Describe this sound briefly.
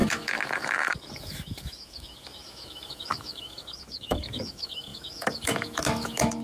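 Car tyre rolling slowly over small objects on asphalt and crushing them, in several separate bouts of sharp cracks and crunches.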